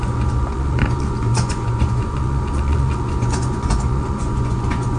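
A felt-tip marker drawing on paper, heard as scattered light ticks and scratches of the tip, over a steady low electrical hum with a faint high whine.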